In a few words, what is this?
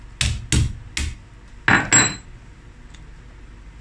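crab shell cracking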